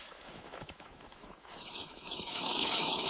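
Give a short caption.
Hand ice auger drilling through lake ice.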